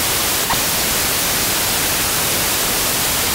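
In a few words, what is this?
static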